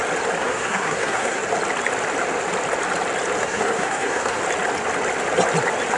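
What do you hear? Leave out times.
Steady rushing of a flowing stream.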